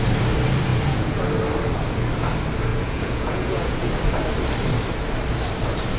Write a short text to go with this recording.
Underground floor, Meat wholesale market, Binaural recordings, Sony PCM D100+ Soundman OKM II